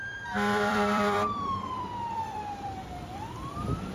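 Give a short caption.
Fire department water tender's wail siren rising and falling slowly.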